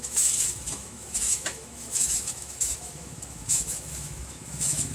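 A brown paper bag rustling in short repeated crinkles, with metal tongs clicking and scraping against a steel baking tray as bread rolls are picked up and dropped into the bag.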